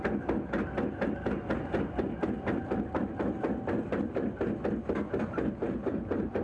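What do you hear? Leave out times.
Log flume lift clacking under the boat as it is hauled up the lift hill.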